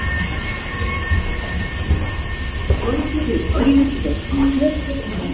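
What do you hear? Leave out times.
Escalator running: a steady low mechanical hum with faint steady whine tones, heard while riding the steps up.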